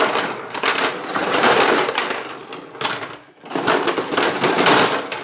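Rummaging through a box of plastic toy train track pieces and packaging: continuous rustling and clattering as parts are handled, with a short lull about three and a half seconds in.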